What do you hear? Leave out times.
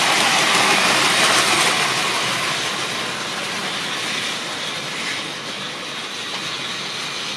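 Model railway trains running on the layout, with the steady whirr of the locomotive motors and the running of the wagons' wheels on the track.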